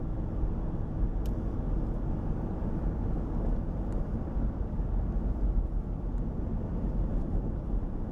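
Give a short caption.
Steady low rumble of a moving vehicle, heard from inside while travelling at speed, with a faint hum running through it.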